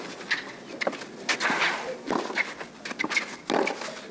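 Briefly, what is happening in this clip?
Tennis rally on match point.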